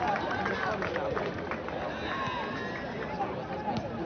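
Football spectators' voices mixing into a steady crowd babble, with individual calls and shouts rising out of it and a few short knocks.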